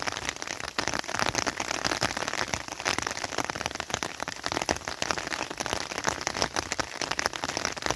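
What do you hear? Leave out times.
Steady rain falling on the ground, a dense, even patter of drops that keeps on without a break.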